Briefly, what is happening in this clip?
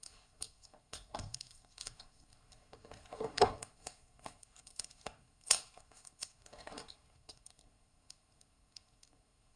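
Craft knife cutting a round hole through packing-tape-covered foam board on a cutting mat: irregular scratching and crinkling of the plastic tape.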